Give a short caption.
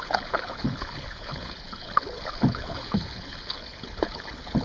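Canoe paddles dipping and pulling through calm water.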